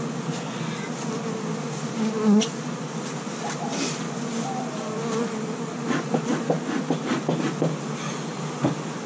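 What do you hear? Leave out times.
Honey bees buzzing around an opened hive: a steady hum.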